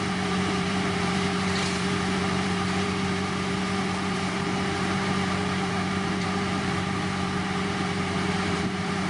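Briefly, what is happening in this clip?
Heavy diesel road-building machinery running steadily, a constant low drone.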